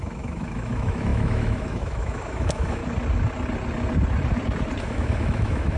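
Diesel 4x4 driving slowly over a rough, stony riverbed: a steady low engine and drivetrain rumble with occasional sharp knocks and clicks.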